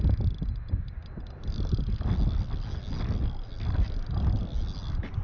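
Wind buffeting the microphone in loud, uneven gusts, with a thin steady high whine and scattered clicks from a spinning reel being worked while a hooked fish is fought.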